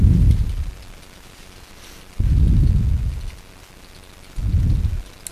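Handling noise on a handheld camera's microphone: three low rumbling bumps, each under a second long, near the start, about halfway through, and near the end.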